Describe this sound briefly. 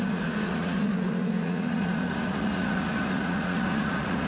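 Snowmobile engine running steadily at cruising speed.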